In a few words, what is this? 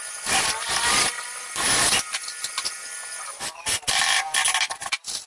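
cordless drill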